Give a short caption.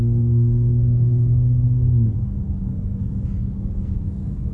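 A steady low machine hum with overtones.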